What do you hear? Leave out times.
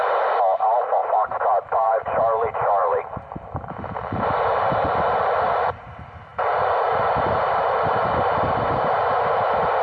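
Amateur satellite FM downlink heard through an Icom ID-4100A mobile radio: loud bursts of static hiss that switch on and off abruptly as the squelch opens and closes on weak signals.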